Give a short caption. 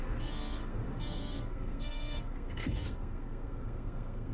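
Door-closing warning beeper inside a Mercedes-Benz NG 265 city bus, sounding five short beeps, with the doors shutting with a thump on the last beep. The bus's engine hums steadily underneath.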